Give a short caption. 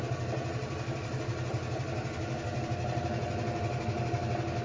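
IFB top-load washing machine running with its drum spinning: a steady low motor hum with a few steady tones above it, unchanging throughout.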